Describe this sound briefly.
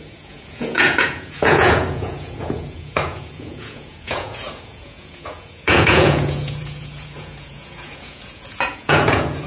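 Wooden spatula scraping and knocking against a ceramic-coated frying pan as egg fried rice is stirred and tossed, with a light sizzle. The strokes come in irregular bursts.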